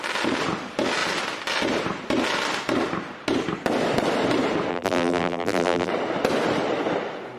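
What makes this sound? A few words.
fireworks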